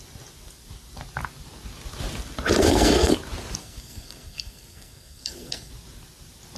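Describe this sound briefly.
A person eating from a bowl with a spoon.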